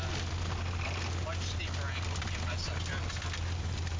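Light aircraft's piston engine and propeller running with a steady low drone, with short fragments of voices over it.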